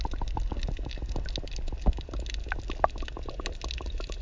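Water heard through a submerged action-camera housing: a muffled low rumble with many small clicks and crackles of bubbles and moving water.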